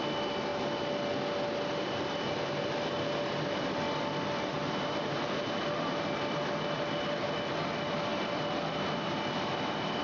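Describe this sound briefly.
An EPE foam sheet extrusion line running steadily, with the hiss of its centrifugal air blower. A few faint steady whining tones sit over the noise, which never changes.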